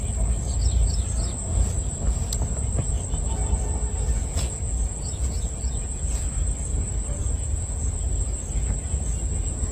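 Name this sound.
insects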